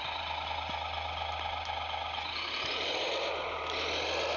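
Radio-controlled scale model Caterpillar 963B track loader driving over dirt: its drive motors and gearing whine while the tracks clatter, the whine rising in pitch about two seconds in.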